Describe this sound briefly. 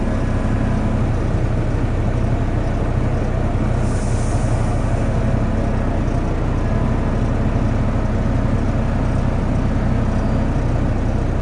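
Dump truck's diesel engine idling steadily, heard from inside the cab.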